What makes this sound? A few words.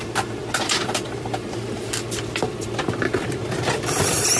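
cordless drill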